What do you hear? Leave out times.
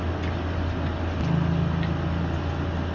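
Steady low hum with an even background noise, and a few faint clicks over it.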